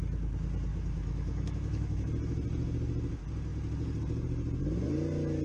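Motorcycle engine running low and steady, dipping briefly about three and a half seconds in, then revving up with rising pitch as the bike pulls away.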